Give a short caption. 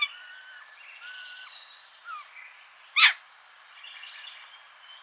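Several birds calling: about ten sharp single notes at uneven intervals.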